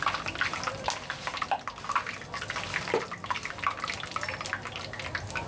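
Cornflakes deep-frying in hot oil inside a wire-mesh strainer: a busy, irregular crackle and sputter of bubbling oil. A metal spoon stirs them, clinking and scraping against the strainer.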